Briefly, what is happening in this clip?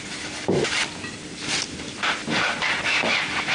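Scattered clicks and taps of paint tubes and tools handled on a hard surface.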